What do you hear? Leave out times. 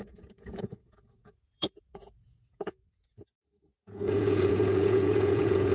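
First a few light knocks and handling clicks.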